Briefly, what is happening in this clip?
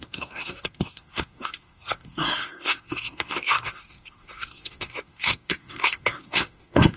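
Homemade slime being squished and pulled apart by hand, giving an irregular run of sticky, wet crackles and clicks.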